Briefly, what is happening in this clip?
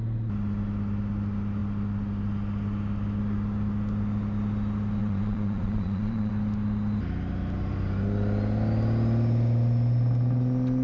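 5.9 Cummins turbo-diesel inline-six in a Dodge Ram pickup accelerating, heard from inside the cab.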